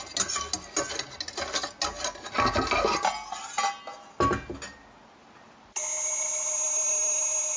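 A metal mixing bowl clinks and taps against the steel bowl of a KitchenAid Artisan stand mixer as flour is tipped and knocked out of it. After a short pause, about five and a half seconds in, the stand mixer's motor starts suddenly with a steady whine.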